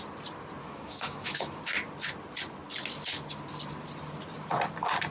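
A tarot deck being shuffled by hand: a run of quick, irregular papery flicks and snaps, a few a second, with a couple of louder ones near the end.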